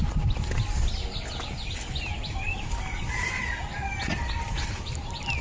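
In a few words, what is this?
bird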